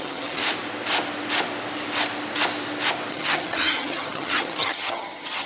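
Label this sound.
knife chopping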